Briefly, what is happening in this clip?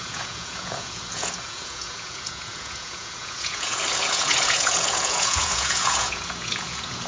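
A bathroom faucet running into a sink while a lathered foam sponge is squeezed and rinsed under the stream. The water sound swells louder several times as the sponge is wrung.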